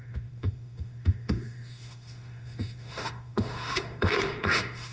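Hand smoothing a piece of fabric onto a plywood board with light taps and rubbing, then a scrap of cardboard scraped in short strokes over the glue-soaked fabric to spread thinned glue, the strokes louder from about three seconds in. A faint steady hum lies underneath.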